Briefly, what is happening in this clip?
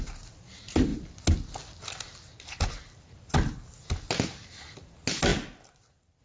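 Hatchet chopping and splitting a length of branch on a log: about ten sharp chops at irregular intervals, with quieter rustling of the wood between strikes.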